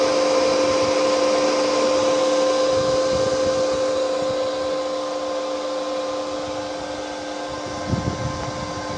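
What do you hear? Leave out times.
ABB ACS355 solar pump inverter running, its cooling fan blowing with a steady whine of several held tones.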